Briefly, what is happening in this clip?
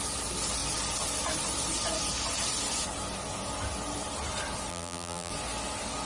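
Hanwoo beef sizzling steadily on a hot griddle plate, with a few sharp metal clicks from the tongs and scissors as the meat is cut and turned.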